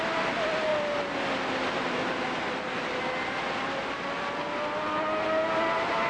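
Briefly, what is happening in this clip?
Ferrari 3.5-litre V12 Formula 1 engine heard onboard at racing speed, its pitch sagging and climbing as the car runs through the corners and straights.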